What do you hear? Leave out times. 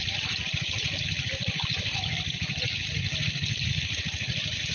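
Water gushing steadily through a gap in a mud bank and pouring down into a pit.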